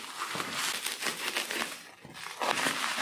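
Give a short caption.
Bubble wrap being handled and torn open: a few short rustles of the plastic, a pause.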